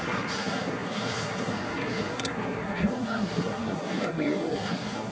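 Indistinct voices at a distance over a steady low hum, as heard from inside an idling patrol car.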